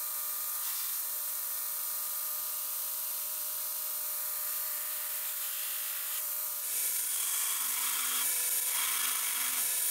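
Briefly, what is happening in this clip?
Belt grinder running with a steady hiss.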